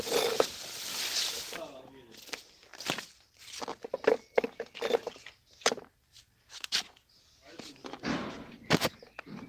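A man talking in short spells, with scattered sharp knocks and clicks between his words.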